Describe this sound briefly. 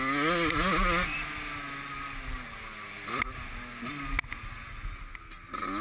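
Motocross dirt bike engine heard on board, revving up and dropping back again and again as it runs around the track.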